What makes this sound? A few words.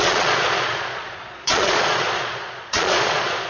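pistol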